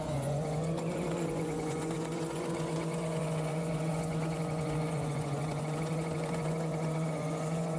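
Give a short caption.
A gas-powered lawn tool's small engine running steadily at high speed as it cuts out grass growing in pavement cracks.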